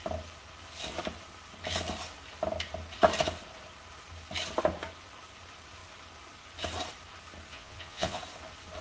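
Fingertips rubbing butter into flour and sugar in a glass mixing bowl to make crumble topping: soft, irregular rustles and light scrapes against the glass, roughly one a second, the loudest about three seconds in.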